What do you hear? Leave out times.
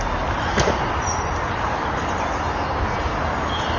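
Steady outdoor background noise with faint bird chirps here and there and a few soft clicks.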